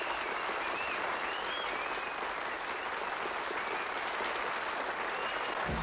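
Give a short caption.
Audience applauding, with whistles over the clapping.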